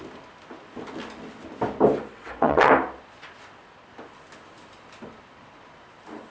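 Marker writing on a whiteboard, with two loud short scraping strokes about two and three seconds in, then only faint light taps.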